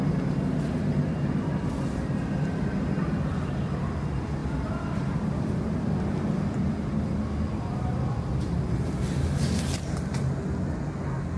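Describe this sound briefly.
Steady low background rumble.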